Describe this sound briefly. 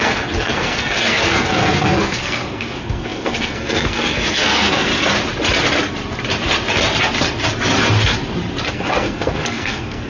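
Rustling and crinkling of kraft paper and plastic wrap, with scrapes and knocks against a cardboard box, as a taped-down packaged plant is worked loose.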